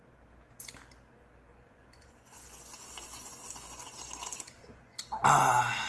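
A man sipping a drink from a ceramic mug with soft slurping sounds, between two satisfied 'ahh' exhales. One fades out at the start, and a louder one comes about five seconds in.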